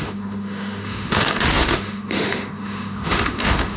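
Rustling and handling noise as mushrooms are picked from a stall display by hand, in short bursts about one and a half seconds in and again near the end, with a sharp click a little after two seconds, over a faint low steady hum.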